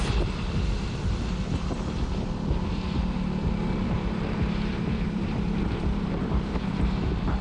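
Motorcycle engine running steadily while riding, with a low, even hum and wind rushing over the microphone.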